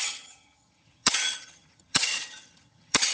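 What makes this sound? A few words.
gunshot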